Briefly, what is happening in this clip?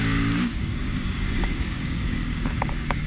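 KTM 530 EXC dirt bike's single-cylinder four-stroke engine under way, its pitch climbing and dropping back again and again as the rider opens the throttle and backs off, with scattered knocks and rattles from the bike over rough ground.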